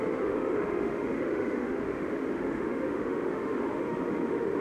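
Steady rushing noise of jet aircraft engines running at an airport, even in level throughout.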